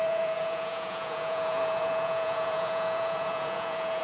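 Bissell MultiClean Allergen Lift-Off Pet upright vacuum (model 2998) running with its brush roller switched off: a steady motor whine over rushing air as it is pushed over litter and confetti on a hard floor.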